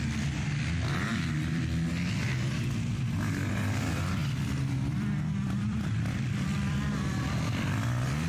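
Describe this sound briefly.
Motocross dirt-bike engines running on the track, their pitch rising and falling several times as they are revved and let off.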